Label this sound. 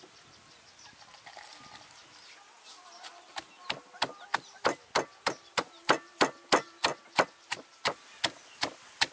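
mortar and pestle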